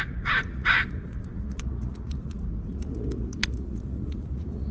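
A crow cawing five times in quick succession, followed by scattered sharp ticks, over a steady low rumble.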